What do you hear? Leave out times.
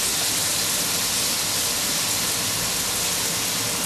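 Tomato purée sizzling in hot oil in a nonstick pan as it is stirred with a spatula, a steady even hiss.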